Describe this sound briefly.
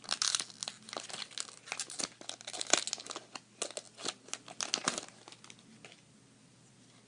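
Foil wrapper of a Pokémon Legendary Treasures booster pack crinkling and tearing as it is ripped open.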